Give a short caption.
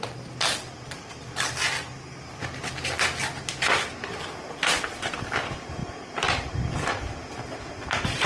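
Paper label crinkling and tearing as hands peel it off a rolled jacquard carpet, heard as a series of short, irregular rustles.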